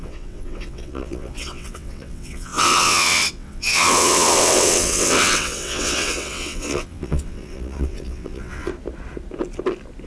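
Reddi-wip aerosol whipped cream can spraying into the mouth in two spurts: a short hiss about two and a half seconds in, then a longer one just after that fades out. Wet mouth and eating clicks follow.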